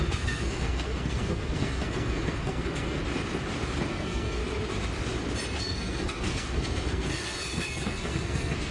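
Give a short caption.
Tank cars of a Norfolk Southern freight train rolling past close by, their wheels rumbling steadily and clicking over rail joints.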